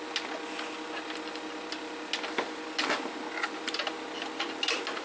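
Scattered small clicks of metal tweezers probing inside a DVD drive's slot to pull out a stuck match, over a steady hum.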